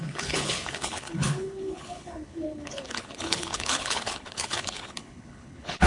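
Soft crinkling and rustling of a glossy plastic packaging bag as hands fold and press its flap shut over a photocard. About five and a half seconds in, a louder steady hiss with rustling cuts in suddenly.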